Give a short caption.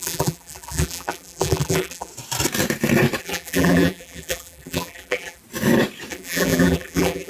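A hand tool scraping and rasping on wood in irregular separate strokes.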